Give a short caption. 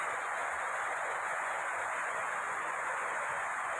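Steady rain drumming on a corrugated metal roof, an even hiss with no single drops standing out.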